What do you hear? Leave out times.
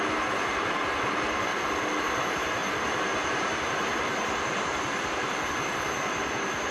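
Benchtop drill press running and drilling steel.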